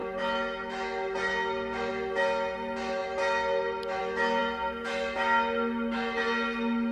lippstadt, churchbells in the evening, footsteps, ducks
eveningtime, churchbells, park walkers passing by in the end ducks on the river
soundmap nrw: social ambiences/ listen to the people - in & outdoor nearfield recordings
Ostendorfallee, 7 May, ~11:00